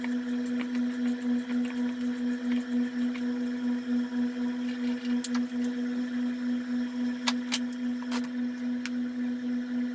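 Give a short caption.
A steady low electrical hum with overtones, pulsing slightly in loudness.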